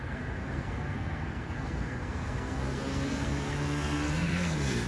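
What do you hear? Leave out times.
A motor vehicle passing close by over a steady hum of traffic.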